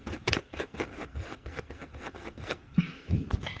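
A coarse brush scrubbing carpet pile in quick back-and-forth strokes, about five a second, working a spotting gel into a red stain. The scrubbing stops about three seconds in, and a sharp click follows just before the end.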